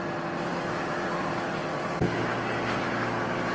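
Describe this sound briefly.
Speedboat outboard motors running at speed across the lake, with the rush of spray and wake.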